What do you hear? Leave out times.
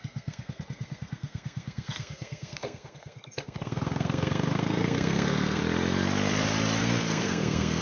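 Small motorcycle idling with an even chug.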